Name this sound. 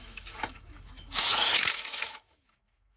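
impact wrench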